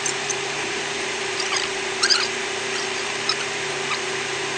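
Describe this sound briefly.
Cabin noise of an SUV driving over desert sand: a steady hum and hiss with scattered high squeaks and rattles from the vehicle's interior.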